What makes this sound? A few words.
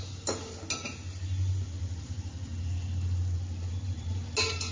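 stirring utensils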